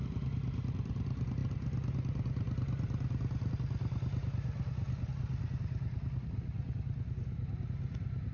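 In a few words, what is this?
motorcycle engine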